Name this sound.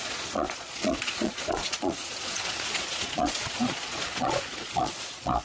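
pig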